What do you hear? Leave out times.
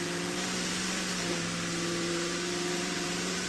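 Supercharged Pontiac G8 GT V8 running under load on a chassis dyno, with a steady hiss over the engine note. The pitch holds mostly steady and creeps upward.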